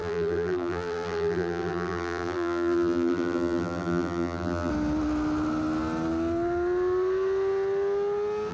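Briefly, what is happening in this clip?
Yamaha YZF-R6's inline-four engine heard from onboard at racing revs.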